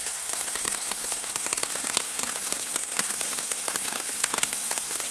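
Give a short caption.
Steady rain falling.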